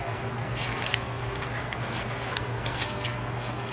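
Hands kneading raw ground turkey meatloaf mixture in a bowl: a few faint, short squishes and rustles over a steady low hum.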